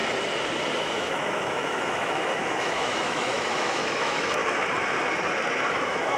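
A 1:16 scale radio-controlled KV-1 model tank driving through mud and shallow water with a trailer in tow: a steady, even mechanical running noise.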